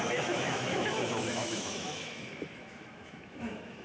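Audience noise in a large hall that fades away over the first two and a half seconds, leaving only a few small scattered sounds.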